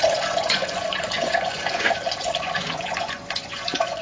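Hot wort draining out of two mesh bags of steeped grain in a strainer over the brew kettle, a steady trickle with scattered drips falling into the liquid below.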